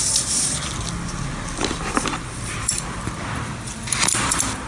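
Metal scissors snipping thread. A few faint clicks come first, then a quick run of sharp snips near the end, the last one the loudest.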